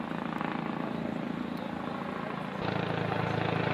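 Outdoor city ambience dominated by a steady low engine drone, stepping up louder about three seconds in.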